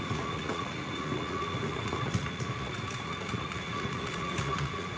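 Stand mixer kneading stiff bread dough: the motor runs with a steady whine over a rumble, and the machine rattles and clicks as the dough works in the steel bowl, shaking the mixer so that it would walk across the counter if not held.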